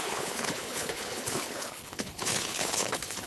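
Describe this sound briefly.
Footsteps pushing through brush and dead branches, with a dense crackle of rustling twigs, clothing and sharp snaps.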